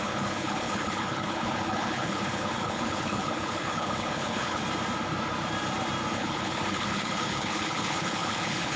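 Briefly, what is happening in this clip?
Band sawmill running steadily while its blade cuts lengthwise through a hard acacia log, a loud continuous machine drone with several steady tones.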